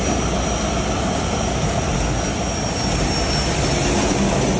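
Floatplane's engine and propeller running with a steady loud drone, heard from inside the cabin as the plane moves across the water on its floats.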